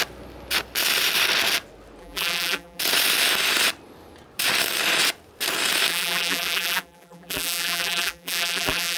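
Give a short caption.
Stick (arc) welding with a 3.2 mm electrode run off a 36-volt car-battery bank, drawing about 150 to 180 amps. A few light taps and scratches strike the arc.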